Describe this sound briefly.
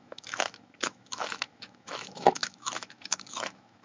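A person biting and chewing thin, crisp vegetable crackers.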